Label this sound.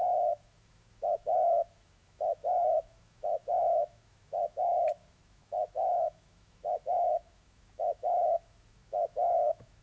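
dove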